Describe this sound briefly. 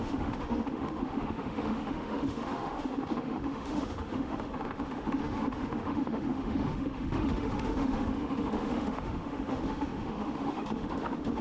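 Mountain bike rolling down a dirt singletrack strewn with dry leaves: tyres crunching over dirt and leaves with a steady rush of noise, and the bike rattling and knocking over bumps.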